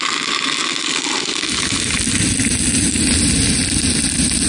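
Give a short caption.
Trout frying in a small camp pan.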